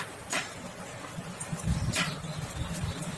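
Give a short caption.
Knitting needles clicking now and then as purl stitches are worked in fabric-strip yarn: a handful of sharp, irregularly spaced clicks.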